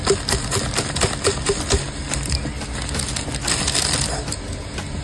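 Plastic spice shaker bottle shaken over a pan of spaghetti, dispensing dried oregano: a quick run of about ten sharp taps in the first two seconds, then it stops.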